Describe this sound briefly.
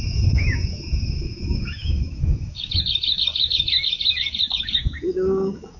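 Songbirds calling faintly: a few short chirps.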